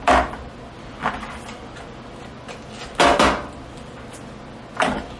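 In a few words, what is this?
socket ratchet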